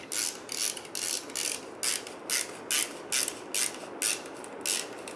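Ratcheting handle of a pedicle screw inserter clicking on each back-turn as a pedicle screw is driven into a sawbones spine model. There are about two short rattles a second, and they stop shortly before the end.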